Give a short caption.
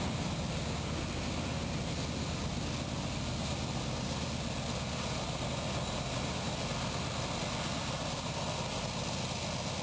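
Freight train on the move.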